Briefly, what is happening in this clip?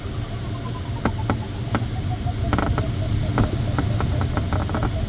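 Glider variometer beeping rapidly at a high pitch while the glider climbs in cloud.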